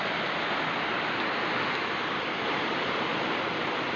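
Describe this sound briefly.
Heavy, steady downpour of typhoon rain falling on a corrugated metal roof. It is rain alone, with no wind.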